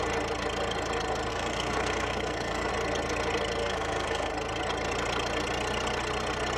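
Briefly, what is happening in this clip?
Ford Model T four-cylinder engine of a home-made tractor running steadily.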